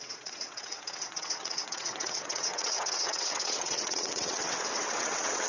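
Gauge 1 model steam locomotive and its coaches running past on garden track: a rapid, rhythmic clicking and rattling that grows louder as the train approaches and goes by.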